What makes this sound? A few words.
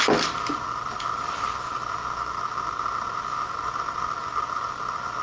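dishes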